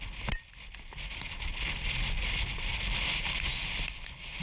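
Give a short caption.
Rushing wind noise and rumble on a sulky-mounted action camera as a harness horse pulls the sulky at speed over a dirt track.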